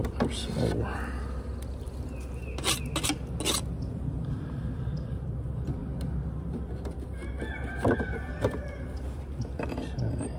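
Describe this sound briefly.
Several sharp knocks and scrapes of a metal hive tool against the wooden frames of an open beehive.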